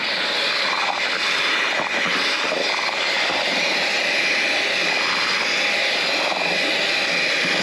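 Electric hand mixer running steadily at speed, its beaters churning a thick chicha batter, with a faint steady motor whine. The sound drops out for a moment right at the start.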